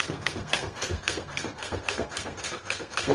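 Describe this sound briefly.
Jump rope slapping a wooden floor on each turn while the jumper's feet land, in a fast, steady rhythm.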